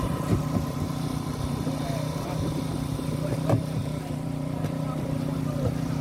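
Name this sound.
boat engine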